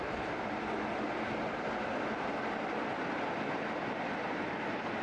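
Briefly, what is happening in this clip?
British Rail Class 47 diesel locomotive with its Sulzer twelve-cylinder engine hauling a train of freight wagons past at close range.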